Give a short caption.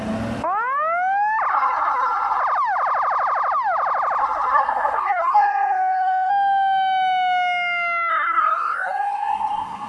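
Fire truck sirens wailing, the pitch sweeping up and down in long glides.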